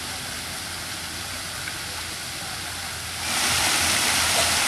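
Tiered outdoor fountain's water splashing steadily, with a brief click just after the start; the splashing gets much louder and brighter from about three and a half seconds in.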